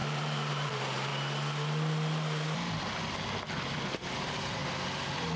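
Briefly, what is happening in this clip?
Mercedes-Benz Unimog engine labouring through deep mud, its pitch rising and falling as the throttle is worked.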